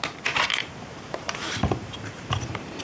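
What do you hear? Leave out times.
An LED inspection lamp and small hard parts being handled at close range: irregular clicks, taps and short scrapes, with a few sharper knocks.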